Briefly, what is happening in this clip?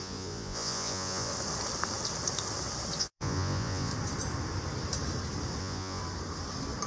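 Batter-coated sweet potato bondas deep-frying in hot oil in an iron kadai: a steady sizzle with small crackles and pops.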